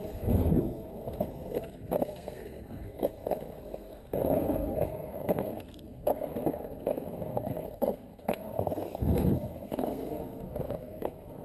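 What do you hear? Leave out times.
Freebord wheels rolling over asphalt and concrete: a rough rumble that swells and fades with speed and carving. Many sharp clicks and a few heavier thumps come as the wheels cross cracks and seams in the surface.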